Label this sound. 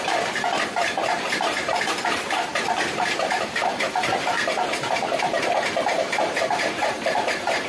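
pencil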